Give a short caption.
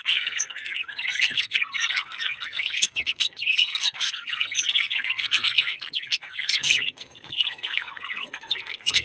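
A flock of budgerigars chattering and chirping continuously in an aviary, many birds calling at once.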